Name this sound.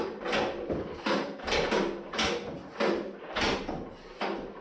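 knocking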